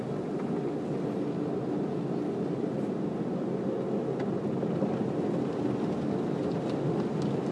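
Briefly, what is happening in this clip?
Automatic car wash heard from inside the car: a steady rush of water spray and soapy foam washing over the windshield.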